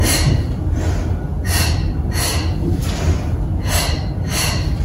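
A woman's short, forceful breaths, about five, coming in pairs roughly every two seconds. They are paced to the leg pulses and switches of a Pilates scissors exercise.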